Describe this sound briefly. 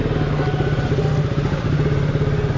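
KTM Duke 200's single-cylinder engine running at low revs as the bike pulls away, with a steady, rapid pulsing beat.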